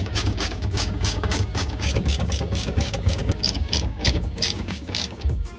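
Handbrake lever of a Nissan 240SX (S13) being worked, its ratchet pawl clicking fast, about five clicks a second, until it stops near the end. This is the new handbrake's locking ratchet engaging.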